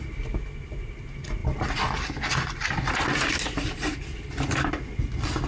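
Paper pages of a picture book rustling and swishing as they are turned by hand, a cluster of soft crackles in the middle and one more shortly after.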